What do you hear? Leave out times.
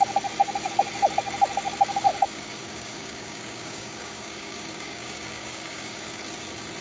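Gilbert Erector DEW Line radar model running under its motor, a steady mechanical hum from the motor and gearing.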